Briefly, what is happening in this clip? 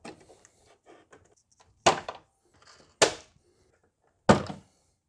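Plastic engine-bay covers and air-intake parts being unclipped and handled: irregular plastic clicks, knocks and rattles.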